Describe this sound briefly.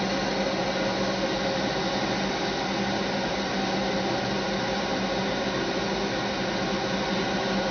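Steady machine hum with a fan-like rush, heard from inside a car's cabin, holding an even pitch and level throughout.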